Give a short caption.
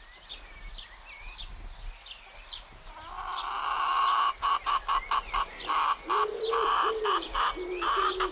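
Domestic chickens clucking.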